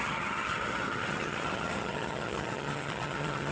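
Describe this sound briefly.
Heavy vehicle engines on a steep climb, most likely big diesel buses.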